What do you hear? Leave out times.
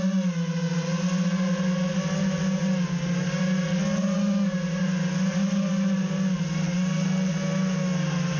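FPV quadcopter's motors and propellers whirring loud and steady. The pitch shifts up and down a little with changes of throttle.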